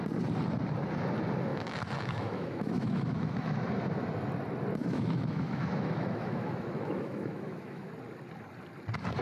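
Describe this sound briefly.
Aerial firework shells bursting one after another in sharp bangs, each trailing off in a rumble.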